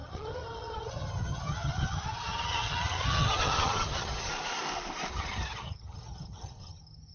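Electric motor and gear drive of an RC scale Ford Bronco crawler whining as it drives past towing a trailer, rising in pitch as it speeds up and stopping about five and a half seconds in.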